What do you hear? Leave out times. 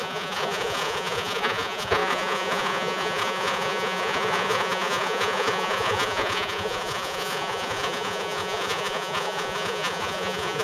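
Ward No. 7 combination turret lathe running under power, its spindle and drive making a steady mechanical whirr, working as it should.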